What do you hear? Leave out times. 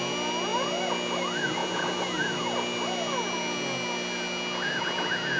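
Stepper motors of a homebuilt three-axis CNC router whining in repeated rising and falling sweeps as the axes speed up and slow down through their moves. The sweeps sit over a steady high-pitched whine.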